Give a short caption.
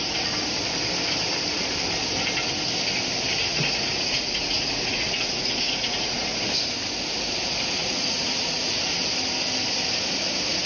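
Cashew peeling machine running with a steady, loud, hissing rush of machine noise, with a few faint light ticks.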